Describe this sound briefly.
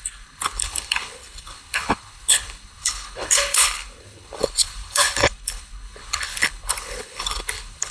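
Irregular clicks, taps and knocks of an IMSAI kit's front panel being handled: toggle switches and the acrylic plate that holds them being pressed and nudged into line under elastic bands.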